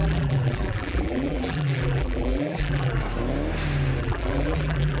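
Drift car engine revving hard up and down again and again, about once a second, as the car slides sideways on the asphalt, with tyre noise under it.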